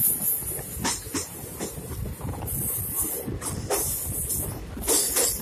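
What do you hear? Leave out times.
Indian Railways passenger train running at speed, heard from the open coach doorway: a steady rumble and rattle of wheels on the track with rushing wind that comes and goes.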